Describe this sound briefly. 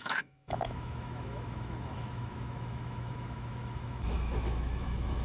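Railway ambience: after a brief rustle and click, a steady hum with a faint high tone on an underground station platform.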